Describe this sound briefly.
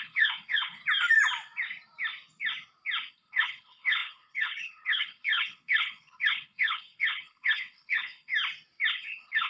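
Bird-trapping lure call.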